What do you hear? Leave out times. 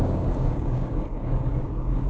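Car driving in traffic, heard from inside the cabin as it moves off from a traffic light: a steady low rumble of engine and road.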